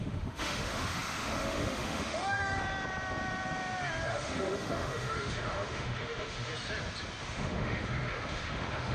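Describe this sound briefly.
Wind rushing loudly over the camera's microphone as the rocket ride circles at speed.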